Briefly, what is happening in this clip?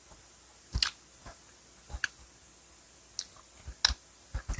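Close-miked chewing and biting of grilled skewered street food by several people.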